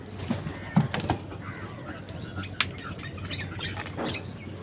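A flock of house crows feeding at a grain bowl: wings flapping and a few sharp taps, with short bird calls about two-thirds of the way in.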